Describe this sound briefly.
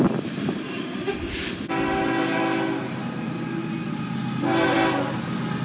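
Diesel freight locomotive air horn sounding four blasts, long, long, short, long, the standard grade-crossing signal.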